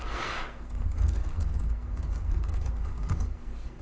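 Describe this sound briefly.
Typing on a computer keyboard: irregular keystroke clicks in short runs, over a low steady electrical hum.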